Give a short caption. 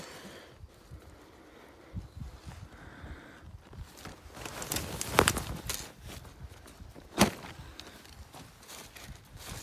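Footsteps and rustling through grass.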